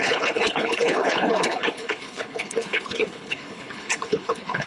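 Footsteps on a hard tiled floor: a series of irregular taps and clicks that grow fainter toward the end, over a faint steady hum.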